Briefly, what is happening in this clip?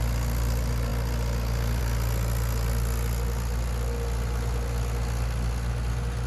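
Mahindra 575 DI XP Plus tractor's four-cylinder diesel engine running steadily while pulling a rear-mounted implement through soil.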